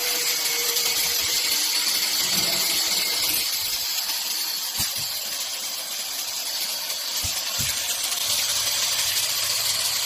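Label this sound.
welding machine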